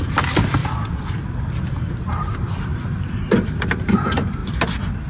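Several sharp clicks and knocks of hard plastic parts being handled as a replacement side mirror is fitted to a car door, over a steady low background rumble.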